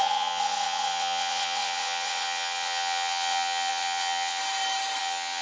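DeWalt 20V XR Power Detect cordless drill driver spinning up quickly to a steady motor whine as it drives a wood screw into wood, then stopping suddenly near the end. It is on clutch setting 1, yet the clutch never slips or clicks: the screw is driven until it countersinks.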